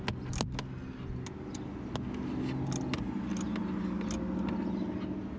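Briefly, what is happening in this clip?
Ratchet wrench with an E14 socket clicking in quick strokes, running down and tightening the door check strap bolt on a Mercedes W221 front door after a new bushing has been fitted to cure a flappy door stop.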